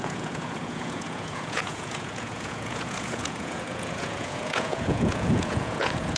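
Delta recumbent trike pushing off and rolling across pavement: a steady hiss with a few sharp clicks and knocks from the trike, the loudest two about four and a half and six seconds in.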